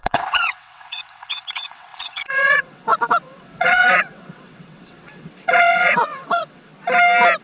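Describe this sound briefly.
Canada geese honking.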